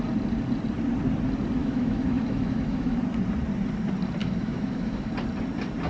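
Strong gusty wind heard from inside a sailboat's cabin at anchor: a steady low rumble, with a few faint clicks and creaks a little past the middle.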